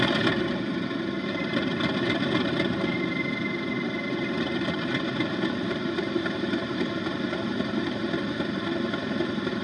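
A DCC sound decoder in a model Class 37/4 diesel locomotive playing a Class 37's English Electric engine idling, through a small speaker. The sound is steady throughout.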